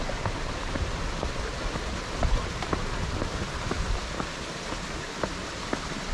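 Steady rain falling, with footsteps on a wet paved path about twice a second.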